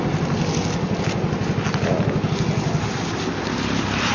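Motorcycle engine idling with a steady low throb that eases off a little after about three seconds.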